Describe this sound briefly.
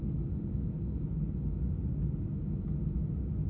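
Steady low cabin rumble inside a taxiing Airbus A319, its engines at taxi power.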